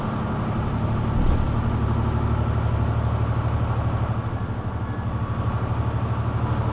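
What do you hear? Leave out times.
Mercedes-Benz Citaro C2 G articulated bus's engine running.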